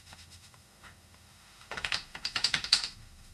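A quick flurry of light clicks and taps lasting about a second, a little past the middle.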